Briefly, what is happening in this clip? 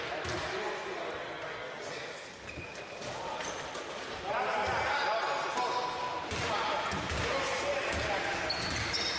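Basketball game sounds in a large echoing hall: a ball bouncing on the wooden court again and again, short high squeaks of sneakers, and people's voices calling out.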